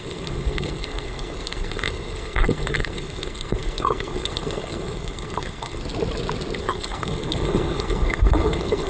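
Underwater sound through a GoPro's waterproof housing: a low, muffled hiss of water with scattered clicks and knocks, the loudest knock about two and a half seconds in. The water noise grows near the end, with another knock, as the camera moves up just under the surface.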